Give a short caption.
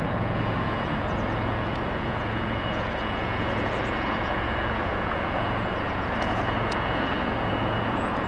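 Boeing CH-47 Chinook HC6 tandem-rotor helicopter taking off and flying low, its two rotors beating heavily over the running twin turbines, with a steady high whine throughout.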